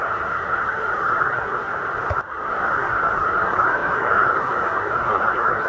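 Sea water sloshing against a waterproof camera held at the water's surface: a steady rushing noise that drops out briefly and sharply about two and a half seconds in.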